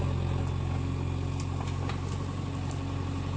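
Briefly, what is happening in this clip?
JCB 3DX backhoe loader's diesel engine running steadily under load, with a few brief knocks and dips in the engine note along the way.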